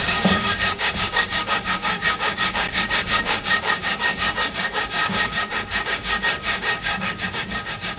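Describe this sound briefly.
Coarse salt being scrubbed around a cast iron skillet with the green scouring pad of a sponge: a steady, gritty rasping of rapid back-and-forth strokes, broken by a few brief pauses.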